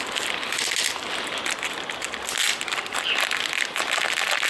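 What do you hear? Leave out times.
Small clear plastic bag of screws crinkling as it is handled and pulled open, in irregular crackles with a few louder bursts.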